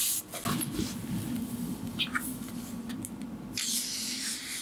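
Paper pages of a book rustling as hands turn and smooth them. There is a louder swish at the start and another about four seconds in, with a few small paper ticks between.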